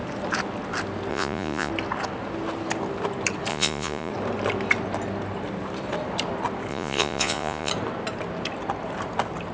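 People eating at a table: spoons clinking against bowls and plates and chewing of fried chicken, heard as many short, irregular clicks over a steady low hum.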